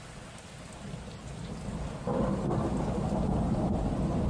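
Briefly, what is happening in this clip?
Steady rain with a thunderclap.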